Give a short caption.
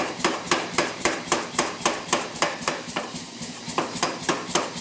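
Power hammer pounding a red-hot 3/4-inch steel bar through a jig to draw out tong reins.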